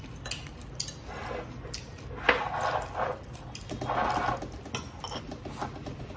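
A person eating: soft chewing and mouth sounds over a low steady hum, with one sharp click, as of a fork on a dish, a little under two and a half seconds in.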